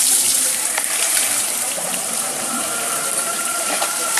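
Water spraying from a garden hose onto an elephant during its bath: a steady hiss with scattered small splashes.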